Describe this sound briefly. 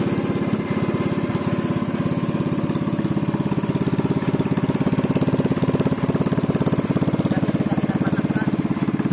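Motoyama SPE 500 Gold Marine 500 cc single-cylinder OHV engine running steadily through a bare open exhaust pipe, with rapid even firing pulses.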